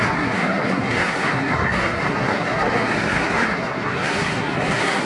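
Amusement-park train running along its track, heard from on board: a steady rumble and clatter of wheels on rail, with a few brief high wheel squeaks.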